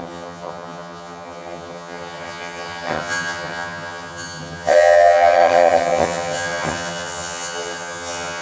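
Steam whistle of the Cockerill 503 steam tram engine, blown once in a sharp blast of just over a second about five seconds in. Around it, the faint running noise of the locomotive moving along the yard tracks, with a few light clicks.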